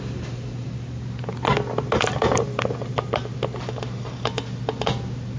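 Small sharp clicks and taps of a die-cast Hot Wheels toy truck being handled in the fingers: a quick cluster about one and a half seconds in and a single click near the end, over a low steady hum.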